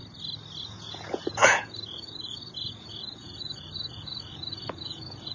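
Crickets chirping steadily, an even pulse of high chirps about three times a second. A brief louder sound cuts in once about one and a half seconds in.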